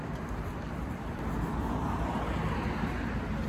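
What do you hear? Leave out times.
Steady outdoor street noise with passing traffic.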